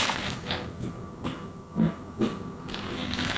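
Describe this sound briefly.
Newspaper packing crinkling and rustling in the hands as a tape-wrapped bundle is pulled open.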